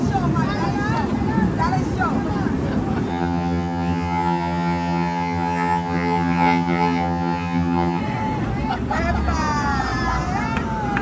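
Busy street crowd: many people talking, some voices close by, over a steady low rumble of city traffic.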